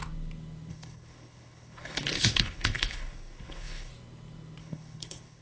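Computer keyboard keystrokes: a single tap at the start, a quick run of keys about one and a half seconds in, then a few scattered taps later on.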